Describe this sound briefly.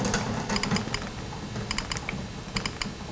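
Old Ringfield-motored Bachmann OO gauge DMU running along the track: a faint low motor hum with irregular clicking of the wheels over the rail joints and pointwork.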